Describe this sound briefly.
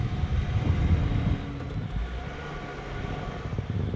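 Ram ProMaster 2500 van crawling forward through deep snow in low gear: its engine pulls steadily while the chained front tyre churns through the snow.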